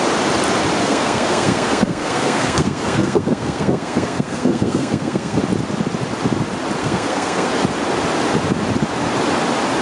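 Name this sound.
wind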